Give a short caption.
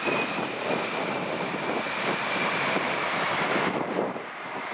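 Boeing 747-400 freighter's four turbofan engines on low final approach as the jet passes close by. It makes a steady, loud roar, with a high whine that drops in pitch as the aircraft goes past.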